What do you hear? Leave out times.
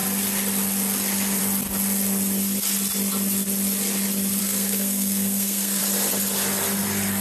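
Woodlandia LL-41.600 log lathe's milling motor and cutter head running steadily under load with a constant hum and a hiss of cutting, rounding a raw bark log into a cylindrical house log.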